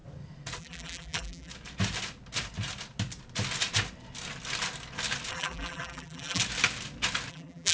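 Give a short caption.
Parchment paper crinkling and rustling on a metal baking sheet as bread dough is folded and rolled on it, in a quick, irregular run of rustles and light clicks.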